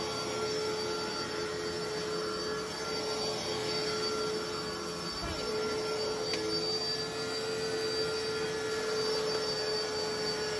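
Fantom Fury upright vacuum cleaner running on carpet, its motor giving a loud, steady high whine that wavers briefly about halfway through. The motor is badly worn: the owner calls it shot.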